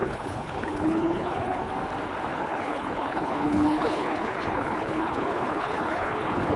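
Riding noise from an electric scooter under way: a steady rush of wind on the microphone and road noise, with a few short faint whines about a half to three and a half seconds in.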